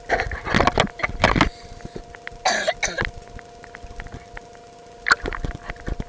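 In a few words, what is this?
water splash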